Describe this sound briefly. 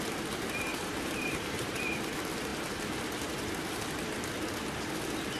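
Steady rain falling, with birds giving short chirps now and then.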